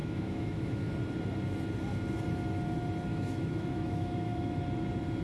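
Boeing 777 cabin noise while climbing after takeoff: a steady loud drone of the jet engines and rushing air, with a thin steady whine over it that drops out and returns about two seconds in.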